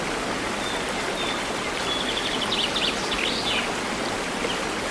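Steady background hiss, with a few faint high chirps about two to four seconds in.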